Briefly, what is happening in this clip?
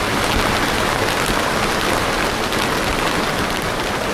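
Steady rain falling, with individual drops ticking through it.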